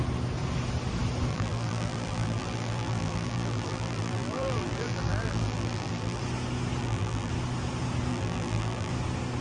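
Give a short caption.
Mercury outboard motor running at speed, a steady low hum over wind and rushing wake water.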